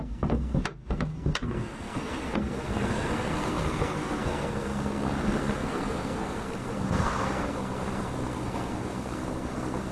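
Strong gale wind blowing across a sailboat at anchor: a steady rushing noise with a low steady hum beneath it. A few sharp knocks come in the first two seconds.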